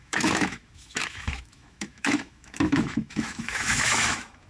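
Handling noises from a plastic crate: several knocks and rustles as a cable is pulled out, a sharp click past the middle, then a longer scrape near the end as the crate is slid across the tabletop.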